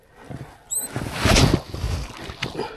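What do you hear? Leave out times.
A large pike, about 5–6 kg, thrashing and splashing at an inflatable kayak while the angler struggles to get it aboard, with irregular knocks and the rustle of waterproof clothing against the hull.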